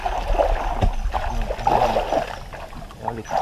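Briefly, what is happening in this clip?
Shallow muddy pond water splashing and sloshing around a person wading through it, swelling in several surges.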